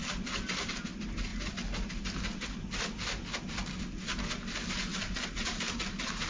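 A spice jar of crushed red pepper being shaken over salmon fillets in a metal baking pan: quick, irregular rattling ticks over a low steady hum.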